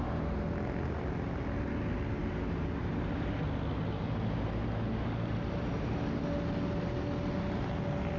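Steady road-traffic noise heard from a moving bicycle: the engine drone of passing jeepneys and tricycles mixed with a constant low rush of air.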